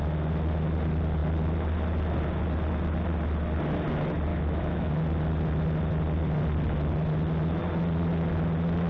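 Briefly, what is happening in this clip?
F450 quadcopter's motors and propellers running, heard close up from a camera on the frame: a loud, steady hum over a rushing noise.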